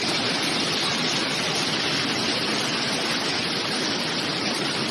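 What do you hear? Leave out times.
Swollen, muddy floodwater rushing past in a steady, unbroken wash of noise.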